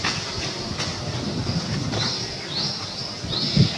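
Forest ambience: a steady high hiss, with short rising chirps that start about halfway through and repeat about twice a second. Soft low rustles throughout, and a brief louder one near the end.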